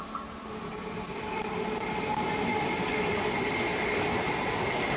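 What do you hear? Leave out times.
Indian Railways electric suburban local train (EMU) running past on the track.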